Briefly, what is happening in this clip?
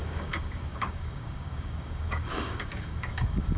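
Scattered clicks and light taps of hand tools and metal parts being handled while fitting a replacement grease fitting on a lawn mower.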